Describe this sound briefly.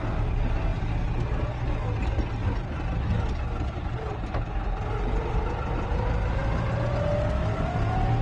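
Same Argon 80 tractor's diesel engine running under load while driving. A whine climbs in pitch as it picks up speed, drops back, and climbs again several times over a steady low engine drone.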